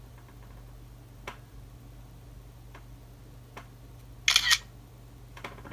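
Smartphone camera shutter sound, one short double click about four seconds in, as the scanning app captures a photo of the paper page. A few faint ticks of handling come before and after it, over a low steady hum.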